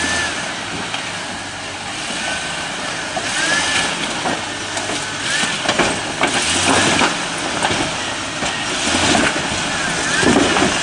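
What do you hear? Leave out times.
Jeep Cherokee XJ crawling up a boulder field: the engine rising and falling under load, with repeated knocks as the Jeep works over the rocks.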